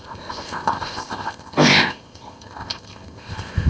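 Soft chewing and wet eating sounds as rice mixed with dal is eaten by hand, with quick small clicks in the first second or so. About two seconds in comes one short, loud sound falling steeply in pitch. A low steady hum starts near the end.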